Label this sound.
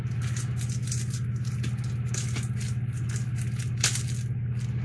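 plastic bag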